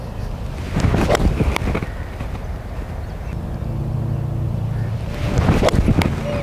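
Golf club striking a ball outdoors: clusters of sharp clicks about a second in and again about five and a half seconds in, over steady outdoor background noise. A low steady hum comes in about halfway.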